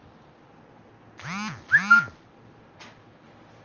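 Two short voice-like calls about half a second apart, each rising and then falling in pitch, followed by a faint click about a second later.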